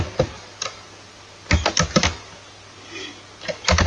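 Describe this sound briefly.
Typing on a computer keyboard.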